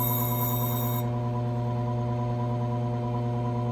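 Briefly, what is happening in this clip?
Electric motor of a bench grinding/lapping disc running with a steady hum.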